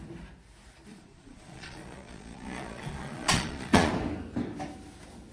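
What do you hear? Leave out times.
Black metal dog crate panels knocking, clanking and scraping as a plastic-wrapped panel is handled and slid out of the frame, with some rustling between the knocks.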